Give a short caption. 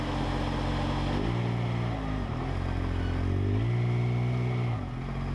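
2016 Yamaha YXZ1000R SE's three-cylinder engine revving up and down again and again under on-off throttle at low speed over rough ground.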